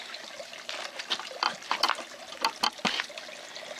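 Radish leaves rustling as a hand moves them, with three sharp clicks, the first about halfway through and the next two close together just after.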